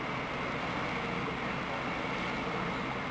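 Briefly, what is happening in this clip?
S-Bahn train running along the elevated line through the station, a steady, even rumble.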